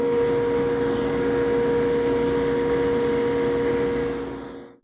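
SawStop table saw with a dado blade fitted, running steadily with a constant hum just after cutting a groove in one pass. The sound tapers away and stops near the end.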